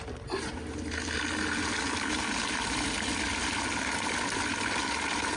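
Outdoor spigot turned on, water pouring in a steady stream into an ice-crusted plastic dish. The flow starts about half a second in and builds to a full, steady splash.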